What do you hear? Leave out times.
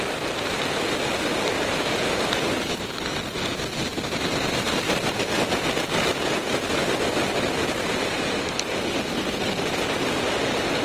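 Steady wind noise rushing over the microphone of a camera descending under a parachute.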